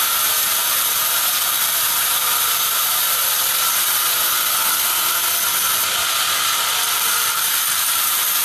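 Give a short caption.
Large band saw mill running, its blade cutting lengthwise through a log with a steady high hiss and mechanical clatter.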